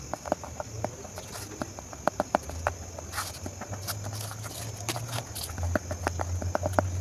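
Glue stick rubbed along the back of a paper cutout lying on cardboard: faint scattered taps and paper rustles over a low hum.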